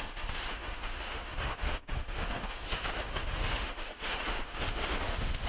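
Creek water splashing and churning right against the microphone as a person wades and scrambles through it, with a heavy low rumble underneath.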